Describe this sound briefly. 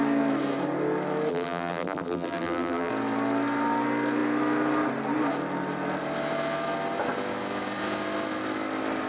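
A BMW 318is race car's four-cylinder engine heard from inside the cabin at racing speed, revving up through the gears and dropping back again and again.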